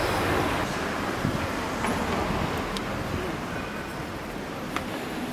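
Steady city street noise of passing traffic, with a couple of light clicks about three and five seconds in.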